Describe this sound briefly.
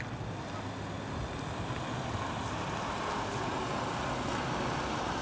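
A vehicle passing.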